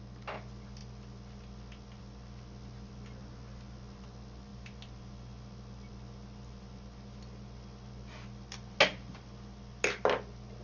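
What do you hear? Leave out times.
Small metal parts and hand tools clicking and clinking against each other and the tabletop while an RC truck's rear hub is worked on by hand: a few scattered clicks.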